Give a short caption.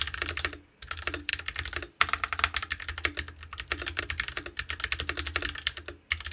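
Fast, continuous typing on a Keychron K6 mechanical keyboard modded with lubed Equalz Kiwi tactile switches, a foam-filled case and lubed, clipped and band-aided stabilisers.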